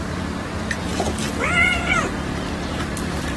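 Domestic cat meowing faintly: the end of a short call right at the start, then one meow about one and a half seconds in that rises and falls in pitch.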